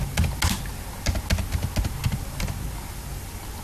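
Typing on a computer keyboard: a string of irregular key clicks, the loudest about half a second in, growing fainter toward the end.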